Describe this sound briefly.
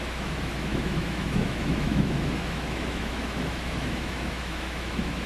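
Thunder rolling.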